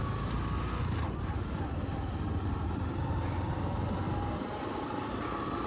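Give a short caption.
Motorcycle engine running steadily while riding, heard as a constant low rumble mixed with road and wind noise.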